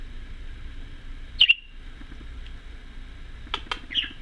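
Budgerigar giving short, high single chirps: one about one and a half seconds in and another near the end, with a few light clicks just before the second.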